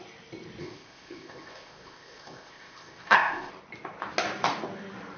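Vinegar being poured from an upturned plastic bottle into a glass: a faint trickle of liquid. About two and a half seconds in comes a sudden loud glug or bottle sound, followed by several short sharp clicks.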